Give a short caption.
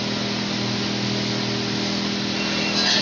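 Steady hum of a small electric furnace blower running.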